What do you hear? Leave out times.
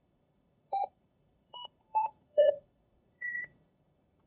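Key beeps from a Yaesu mobile transceiver as a frequency is entered on its microphone keypad. There are five short beeps, each at a different pitch.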